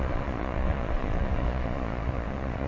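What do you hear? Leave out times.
Steady low rumble and rushing water from a passing bulk carrier: its Akasaka six-cylinder two-stroke diesel and the propeller churning its wash, slowly fading.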